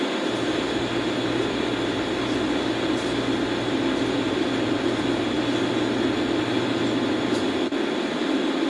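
Steady, even roar of ocean surf picked up by a camcorder microphone.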